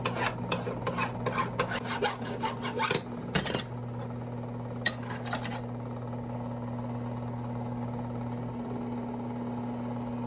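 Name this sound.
drill press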